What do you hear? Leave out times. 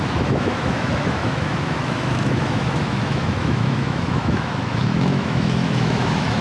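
Steady city road traffic noise: cars and motorbikes running and passing through a busy intersection.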